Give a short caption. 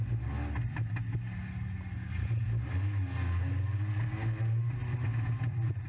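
A 1997 Honda Accord demolition derby car's engine, heard from inside the cabin, running loud and revving up and down again and again.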